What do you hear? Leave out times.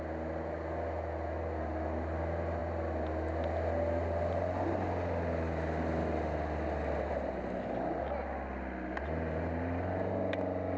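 Off-road 4x4's engine revving hard and labouring through deep mud, its pitch rising and falling as the driver works the throttle.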